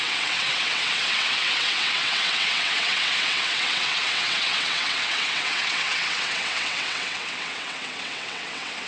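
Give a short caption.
HO scale model freight train rolling along the track: a steady, hissing rattle of wheels on rail.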